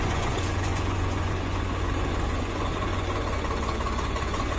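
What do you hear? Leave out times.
Farm tractor's diesel engine running steadily, heard from the driver's seat with a deep, even engine note as the tractor drives along a dirt track.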